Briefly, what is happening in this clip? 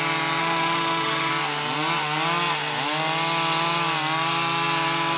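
Stihl two-stroke chainsaw running at high revs under load, rip-cutting a log lengthwise into planks. Its pitch dips and recovers again and again as the chain bogs in the cut.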